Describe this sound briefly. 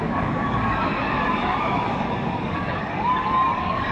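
OzIris, a B&M inverted roller coaster.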